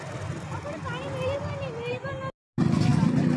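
Street noise with people's voices, then, after a sudden cut about two and a half seconds in, a louder, steady motorcycle engine running close by.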